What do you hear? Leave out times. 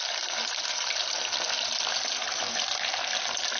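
Water-soaked bread rolls deep-frying in hot oil in a kadai: a steady, dense sizzle full of small crackles and pops.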